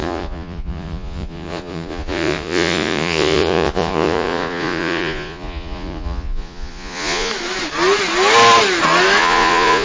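Race car engines revving hard, their pitch climbing and dropping again and again as the drivers accelerate and back off.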